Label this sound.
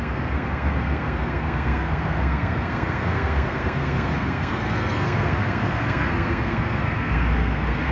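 ambient noise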